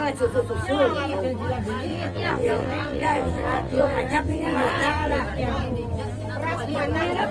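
Several people chatter and talk over one another in a room, over a steady low hum.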